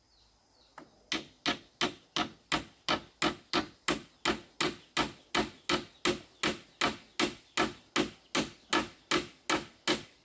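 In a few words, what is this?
hammering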